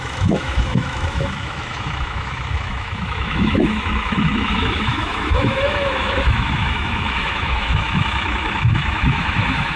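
John Deere 5405 tractor's three-cylinder diesel engine running steadily under load as it pulls a single-tine subsoiler through hard soil. The engine grows a little louder about a third of the way in, and there are several short low thumps.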